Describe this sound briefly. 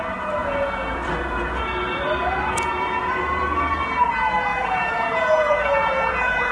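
Emergency vehicle sirens.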